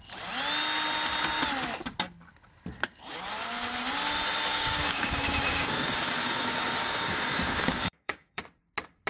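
Cordless drill boring through galvanized sheet metal in two runs, a short one and then a longer one of about five seconds, its motor whine dropping as each run ends. Near the end come quick sharp taps, about four a second.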